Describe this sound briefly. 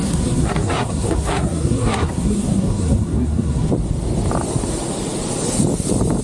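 Wind buffeting the microphone and the low rumble of a kite buggy's wheels rolling over hard-packed sand, steady throughout.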